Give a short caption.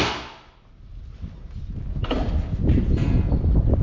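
Door-fitting work with hand and power tools. First come irregular knocking and scraping on the wooden door frame.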